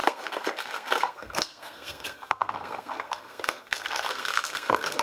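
Two people opening small cardboard blind boxes and crinkling the gold foil wrappers around the figures inside: an irregular run of crackling and rustling with many sharp little clicks.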